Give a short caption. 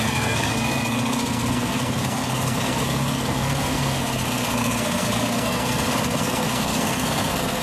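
Caterpillar 631E wheel tractor scraper loading its bowl while a Caterpillar D10N dozer pushes it from behind: heavy diesel engines running hard under load. A high whine wavers slowly in pitch over the engine noise.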